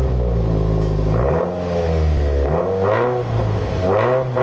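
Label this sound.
car engine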